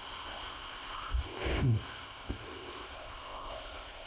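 Steady high-pitched chorus of night insects, with a brief low thump about one and a half seconds in.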